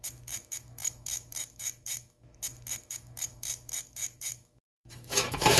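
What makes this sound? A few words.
screwdriver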